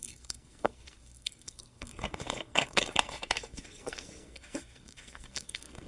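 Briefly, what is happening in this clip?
Water being drunk from a plastic bottle close to sensitive microphones.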